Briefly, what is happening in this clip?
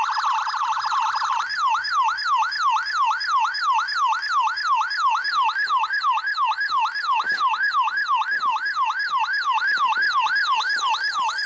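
Police car siren in fast yelp mode.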